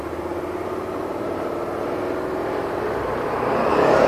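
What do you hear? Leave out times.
Honda Hornet 600 inline-four motorcycle engine pulling away and accelerating through the gears.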